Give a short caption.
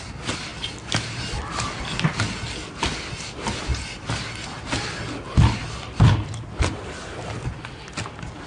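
Hands kneading soft dough in an enamel bowl: irregular pressing and squishing, broken by dull thumps.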